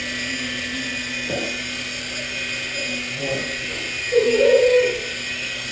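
Blade mCX micro coaxial electric RC helicopter hovering: a steady whine from its small electric motors and rotors, holding a stable hover now that its toilet-bowl wobble is cured. A short, louder wavering sound comes in about four and a half seconds in.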